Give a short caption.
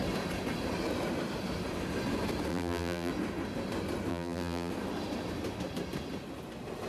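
Freight cars rolling past close by: a steady rumble of steel wheels on the rails, with repeated clicking as the wheels cross rail joints and a faint high squeal from the wheels.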